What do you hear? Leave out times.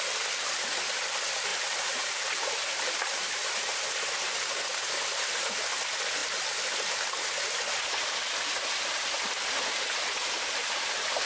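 Steady rush of a small waterfall pouring into a rocky pool, with the water splashing as a person bathes in it.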